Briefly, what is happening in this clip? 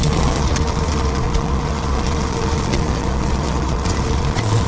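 Tractor engine running steadily while a hydraulic side-arm cutter head mows dry brush on a ditch bank.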